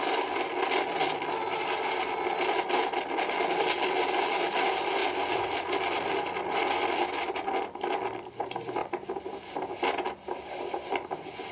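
Rushing storm noise from tornado footage playing through a laptop speaker. Steady for about eight seconds, then breaking into scattered crackles and clicks.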